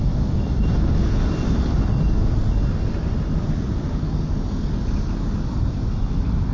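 Steady low outdoor rumble of wind on the microphone mixed with road traffic crossing the bridge, with no single event standing out.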